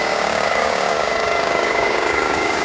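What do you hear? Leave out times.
Two-stroke leaf blower engine running steadily.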